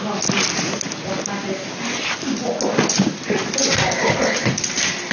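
Samoyed dog whimpering, with many sharp clicks and scuffles around it.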